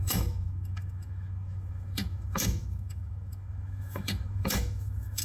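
Hammer blows on a long steel punch set against the metal shell of the old rear main seal of a 1996 Jeep Cherokee engine, driving the upper seal half around the crankshaft to work it out. About eight sharp metallic hits, mostly in pairs.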